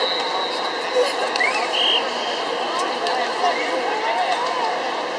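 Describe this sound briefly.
Crowd chatter: many people talking at once, no single voice standing out.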